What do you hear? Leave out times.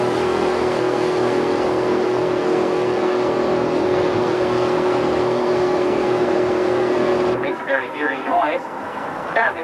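A boat's motor running steadily at cruising speed, with water rushing in the wake.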